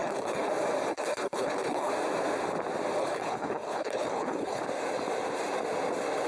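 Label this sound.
freight train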